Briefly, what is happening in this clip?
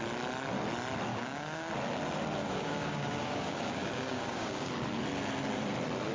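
Several demolition derby compact cars' engines revving hard at once, their pitches overlapping and rising and falling as the cars push and ram.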